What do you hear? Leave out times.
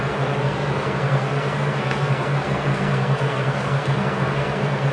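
A steady low mechanical hum over an even hiss.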